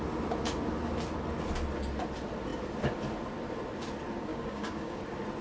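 Buttered bread rolls frying in a hot skillet: a steady sizzle with scattered small pops, over a low hum that stops about two seconds in.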